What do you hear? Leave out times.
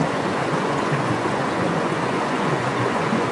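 Steady rush of a flowing stream, an even wash of water noise that breaks off for an instant several times.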